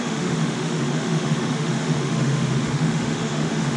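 Steady hiss with a low hum from a pot of sauce simmering on a gas stove.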